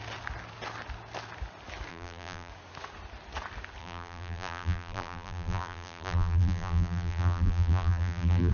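Footsteps of a person walking over dry grass and dirt. From about six seconds in, a loud irregular low rumble comes over the microphone.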